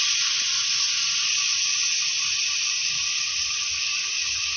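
Grated bottle gourd sizzling steadily in hot ghee in an aluminium kadhai, its water hissing off as it starts to fry; the sizzle eases slightly toward the end.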